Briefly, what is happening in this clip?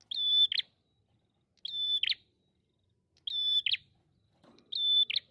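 A caged red-headed prenjak calling over and over.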